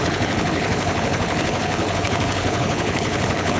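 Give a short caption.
Multi-needle commercial embroidery machine stitching at speed: a steady rapid needle clatter with a constant whine.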